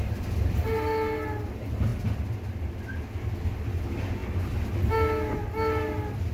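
Locomotive air horn sounded from inside the cab, a chord of several tones: one blast about a second in, then two short blasts in quick succession near the end. Under it, the steady low rumble of the EMD GL18B's EMD 8-645 diesel engine.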